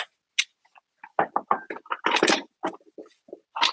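A quick irregular string of close knocks and taps, as of things being handled and set down right beside the microphone.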